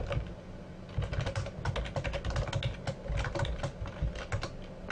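Computer keyboard typing: quick runs of keystrokes with a short lull about half a second in, and one louder keystroke near the end.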